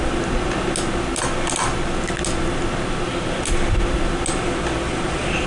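A handful of faint, irregular computer mouse clicks, with a soft low bump about three and a half seconds in, over quiet room hum.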